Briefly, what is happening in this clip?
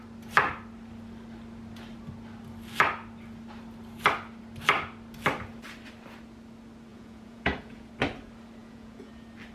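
Kitchen knife chopping a pear on a wooden cutting board: about twenty separate chops at an uneven pace, some with a short crunch as the blade goes through the firm flesh.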